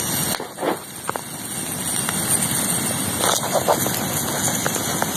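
Wood campfire burning with a steady low hiss and scattered sharp crackles and pops, the loudest just under half a second in and a small cluster about three and a half seconds in. The firewood is wet from rain.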